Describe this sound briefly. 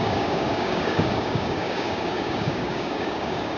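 Empty freight train rolling away, its wheel rumble fading steadily, with a few sharp clicks as the wheels cross rail joints.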